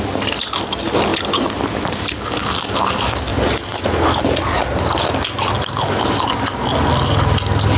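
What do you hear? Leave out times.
Mouth sounds of someone eating soft steamed pork skin: chewing and smacking, a dense run of short clicks.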